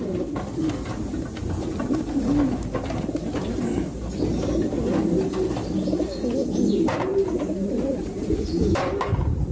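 Domestic pigeons cooing continuously, several birds overlapping, with two brief sharp noises about six and a half and eight and a half seconds in.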